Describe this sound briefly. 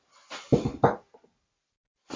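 Casino chips clicking and clacking as they are picked up and set down on a felt craps layout.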